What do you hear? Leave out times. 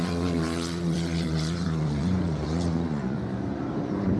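Motorcycle engines running on a sand race track, revving up and down as the bikes accelerate and slow.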